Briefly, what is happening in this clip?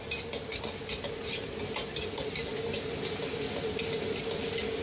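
Stir-frying in a wok on a gas burner: food sizzling steadily while a metal ladle clanks and scrapes against the wok.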